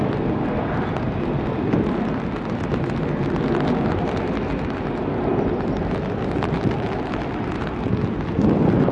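Jet engines of an Airbus A330 airliner at takeoff thrust as it climbs away, a steady rumbling rush with fine crackle through it.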